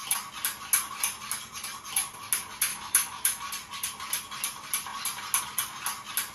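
A metal spoon clicking rapidly and evenly against the inside of a small cup, about five strikes a second, as coffee is beaten by hand to work up froth.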